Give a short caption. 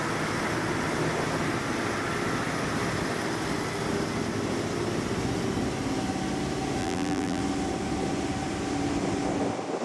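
Two coupled V/Line Sprinter diesel railcars running past and pulling away, a steady diesel engine drone over wheel and rail noise.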